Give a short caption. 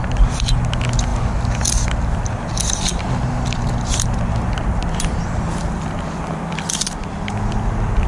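Fishing rods, landing net and clothing being handled and carried at a walk on a grassy bank.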